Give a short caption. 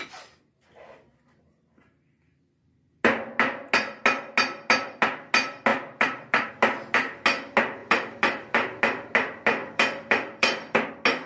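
Hand hammering on the curved sheet-metal panels of a mosque dome, working the joints between the panels. A few separate knocks come first.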